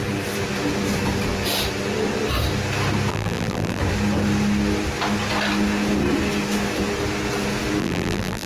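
A steady low machine hum, with a few scattered clicks and knocks about one and a half, two, and five seconds in.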